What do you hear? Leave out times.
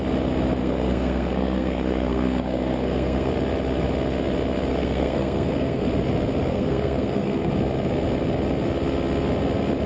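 Paramotor's engine and propeller running steadily in flight, a loud constant drone.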